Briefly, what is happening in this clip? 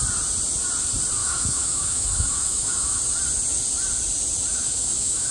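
Outdoor ambience of continuous animal calls.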